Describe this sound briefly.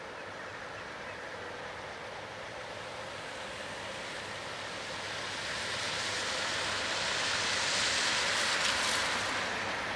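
Amtrak GE P42DC diesel locomotive hauling a passenger train, its engine and wheels on the rails growing steadily louder as it approaches.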